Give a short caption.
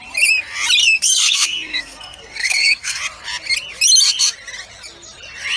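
A flock of rainbow lorikeets calling: a dense run of short, high calls with no let-up, bunching thicker several times.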